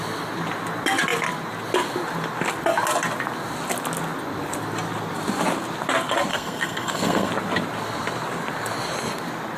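Scattered light clinks and taps, several in quick clusters, over a faint steady hiss.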